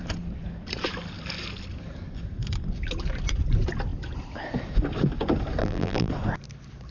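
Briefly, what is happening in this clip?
Bass being handled and culled in a boat's livewell: water splashing, with sharp clicks and knocks from the cull tag and hatch over a steady low hum.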